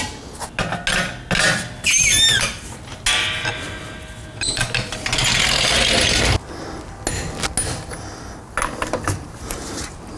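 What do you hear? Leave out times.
Metal clanking and scraping as steel jack stands are pulled out from under the car, with ringing after the knocks.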